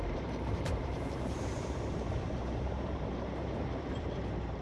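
International TD6 crawler dozer running as it moves along on its steel tracks, a loud, steady engine noise heard from close behind the machine.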